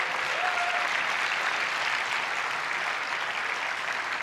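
Large auditorium audience applauding steadily, the clapping beginning to die down near the end.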